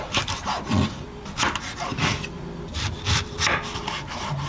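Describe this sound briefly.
Kitchen knife cutting a honey melon on a wooden cutting board, its blade knocking on the board.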